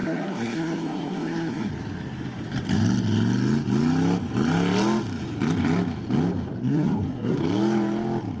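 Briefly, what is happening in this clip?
Big-block Ford V8 in a lifted mud-bogging pickup running wide open through a mud pit. It is held at high revs with a couple of jumps in pitch.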